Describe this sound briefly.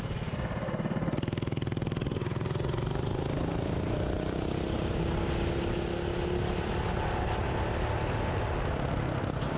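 Minibike's stage-two Tillotson 212 cc single-cylinder engine, fitted with an aftermarket header pipe, running steadily under way with wind noise.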